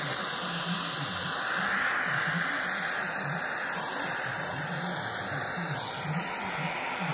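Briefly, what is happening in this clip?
Handheld propane torch burning with a steady hissing rush, its flame played over an aluminium engine crankcase to heat it.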